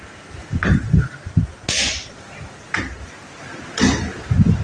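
Open-hand slaps against a pillar, four sharp smacks about a second apart, the second the loudest.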